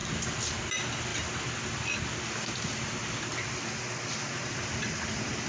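Kittens gnawing and tugging at a chicken bone on a tile floor: scattered light clicks and clinks of bone against the tile, one sharper clink about half a second in, over a steady hiss.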